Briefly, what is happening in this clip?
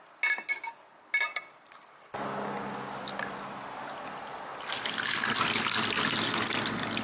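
Pork-spine stew broth bubbling in a pot: scattered small pops and drips.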